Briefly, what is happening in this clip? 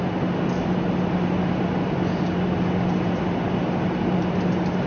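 Cabin noise inside a Boeing 737-800 airliner: a steady rush of air and CFM56 engine noise with a constant low hum.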